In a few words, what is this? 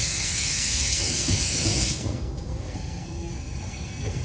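hiss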